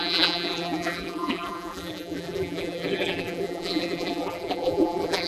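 Tap water running and splashing over hands as they rinse pieces of raw pork spare ribs in a plastic colander in a sink, strongest in the first half second.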